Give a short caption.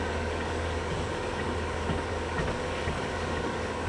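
Car engine and tyre noise heard from inside the cabin as the car accelerates.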